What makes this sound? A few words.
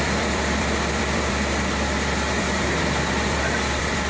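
floodwater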